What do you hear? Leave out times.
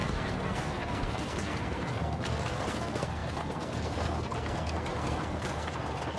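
A tank's engine running with a deep, steady rumble while its tracks clank and rattle as it moves. Scattered sharp cracks are mixed in.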